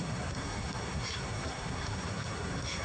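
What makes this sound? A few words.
bird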